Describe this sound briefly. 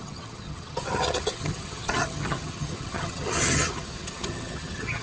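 Scattered light clinks and taps of a metal utensil against camp cookware, one briefly ringing.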